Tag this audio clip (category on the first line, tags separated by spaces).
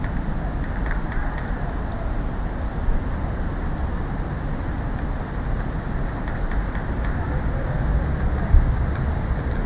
Soundscapes > Nature
alice-holt-forest artistic-intervention Dendrophone modified-soundscape nature phenological-recording soundscape weather-data